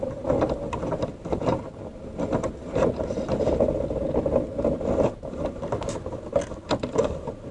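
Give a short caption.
3D-printed plastic turntable turning slowly as its small wheel is turned by hand, its printed mechanism rattling, scraping and clicking with quite a lot of noise.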